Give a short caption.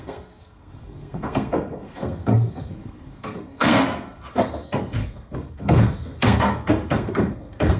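Repeated hammer blows on a car's rear wheel-arch panel, beating the guard back into shape.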